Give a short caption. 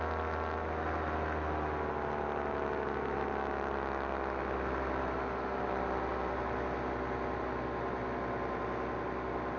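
Paramotor engine and propeller running steadily in flight, the engine's pitch drifting slowly up and down as the throttle changes.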